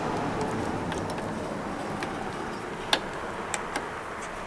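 A handful of light clicks and ticks from a propane hose's metal fitting being threaded by hand onto the gas inlet of a Mr. Heater BOSS portable water heater, the clearest about three seconds in, over a faint steady background hiss.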